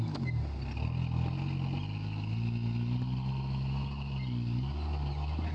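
Jeep Wrangler engine working under load as it crawls up rocky ledges, revving up and down in throttle bursts, its pitch rising and falling several times.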